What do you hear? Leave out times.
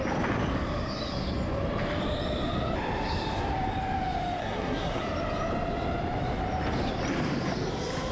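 Electric go-kart motor whining at speed, its pitch rising and falling as the kart speeds up and slows through the corners, over a low rumble.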